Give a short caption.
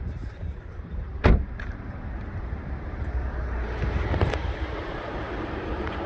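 Kia Soul's four-cylinder engine idling steadily.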